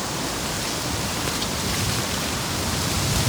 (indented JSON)
{
  "title": "Immerath, Erkelenz, Germany - Leaves blowing beside Immerath church",
  "date": "2012-11-01 13:47:00",
  "description": "Immerath is a condemned village. In around 5 years the massive Garzweiler mine will swallow this land and the motorway nearby. People are already negotiating compensation with the company concerned (RWE AG) and moving out. 4 centuries of its history will disappear utterly to exist only in memory.",
  "latitude": "51.05",
  "longitude": "6.44",
  "altitude": "96",
  "timezone": "Europe/Berlin"
}